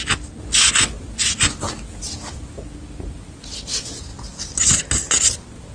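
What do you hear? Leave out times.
Plastic squeeze bottle of PVC shoe glue being squeezed into holes in a rubber boot sole.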